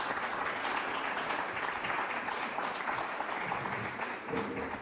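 Audience applauding: dense, steady clapping from a seated crowd that begins to thin out near the end.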